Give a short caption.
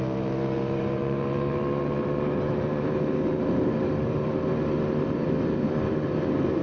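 Honda Vario 110 carburettor scooter engine, bored up to 55 mm (about 130 cc), under full-throttle acceleration.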